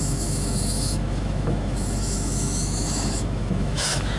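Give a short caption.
A stylus rubbing across an interactive whiteboard screen as an outline is drawn.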